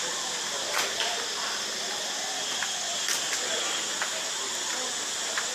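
Insects chirring steadily in a high, continuous drone. Two sharp clicks cut through it, about a second in and again near the middle.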